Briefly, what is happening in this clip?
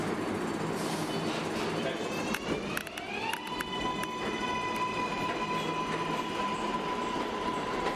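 New York City subway train pulling out of a station.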